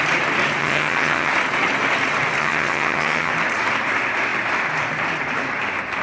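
Congregation applauding: dense, steady clapping from a seated crowd that dies away near the end.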